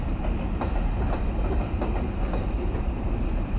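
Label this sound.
steam train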